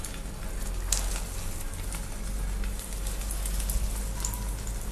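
Hot oil sizzling in a frying pan as beetroot tikkis are laid into it to shallow-fry: a steady faint crackle with scattered small pops.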